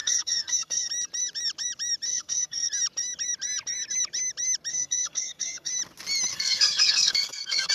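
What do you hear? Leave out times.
European roller nestlings begging in the nest: a loud, dense chorus of fast, repeated high calls.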